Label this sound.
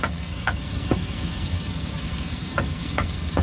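cleaver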